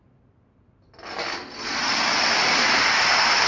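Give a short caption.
A field of about 2,000 dominoes toppling in a chain.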